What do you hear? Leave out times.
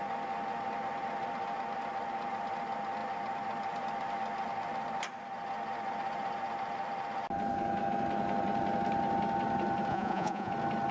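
An IBARMIA AZ 32 V pillar drilling machine runs unloaded with a steady mechanical whine.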